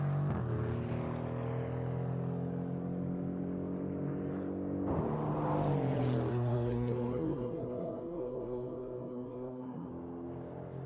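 Aston Martin Vantage safety car's twin-turbo V8 running at steady revs. A little over four and a half seconds in its note jumps louder and falls in pitch, then it grows quieter toward the end.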